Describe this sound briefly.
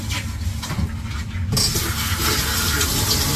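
Dishwashing with rubber-gloved hands: soft rubbing and light clicks of dishes over a low steady hum.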